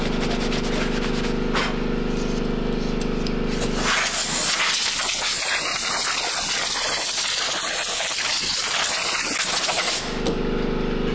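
Compressed-air blow gun hissing steadily for about six seconds, starting about three and a half seconds in, blowing dirt off the top of the hydraulic oil tank before it is opened. A steady low hum runs before and after the blast.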